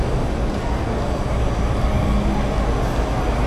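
Steady ambient noise of an indoor shopping mall concourse: an even low rumble with a fainter hiss above it, and no distinct events.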